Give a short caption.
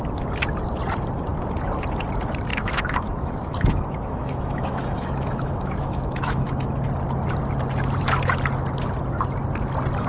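Stand-up paddleboard paddle dipping and pulling through river water, with water splashing and trickling off the blade.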